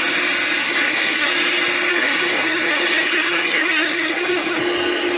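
Rug Doctor carpet cleaner's vacuum motor running steadily during a rinse of cloth upholstery: an even hum with a broad hiss.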